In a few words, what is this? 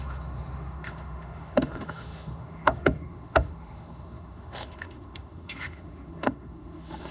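food handling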